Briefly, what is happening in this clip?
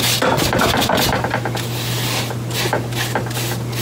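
Paintbrush scrubbing thick oil paint onto a stretched canvas.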